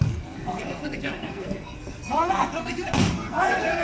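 Two sharp slaps of a volleyball being struck by hand during a rally, one just after the start and the other about three seconds later, with players' and spectators' voices calling between the hits.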